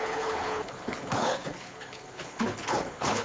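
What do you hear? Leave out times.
A tow truck at work: its engine runs under many sharp metal clanks and bangs.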